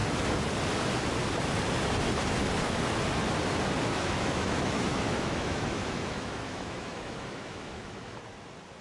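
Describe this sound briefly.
Ocean surf.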